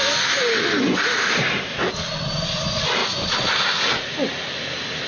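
Numatic Henry Micro vacuum cleaner running with no hose fitted while a socked foot presses over its hose inlet. The air drawn in at the inlet hisses and whistles in wavering tones, and a faint high motor whine drifts up and down. There are a few short knocks in the middle.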